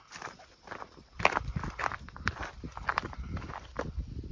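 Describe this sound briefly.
Footsteps crunching and clicking over gravel and loose rock.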